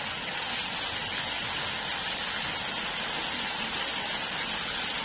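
Rows of fountain jets splashing into shallow pools: a steady rushing hiss of falling water.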